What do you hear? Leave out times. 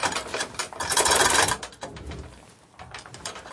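Manual chain hoist on a gantry crane being hauled by its hand chain to raise a car engine.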